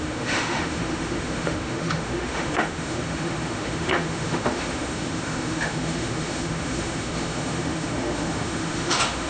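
Sharp knocks of a chef's knife on a cutting board, the two loudest about two and a half and three and a half seconds in, over a steady kitchen hum. A few quick clatters come near the end.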